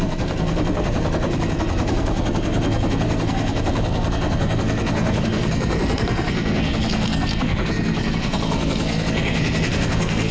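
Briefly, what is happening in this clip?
Military helicopter's turbine and rotor noise inside the cabin: a loud, steady drone with a fast, even pulsing flutter.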